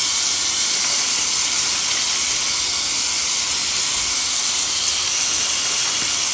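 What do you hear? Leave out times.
Faucet water running steadily into a sink while a soapy sponge is squeezed and rinsed under the stream, with soft wet squishes from the sponge.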